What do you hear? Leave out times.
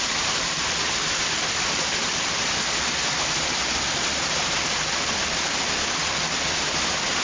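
Small rock waterfall splashing, a steady rushing hiss.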